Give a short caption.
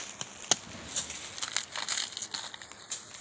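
A knife cutting into fresh bamboo shoots and their tough outer sheaths being split and torn off, a dense crackling and tearing with a few sharp clicks of the blade.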